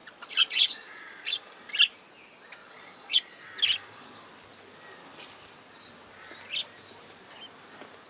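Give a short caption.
A flock of budgerigars chirping and warbling in short, irregular bursts of quick high notes, with wing flaps as birds flit between perches.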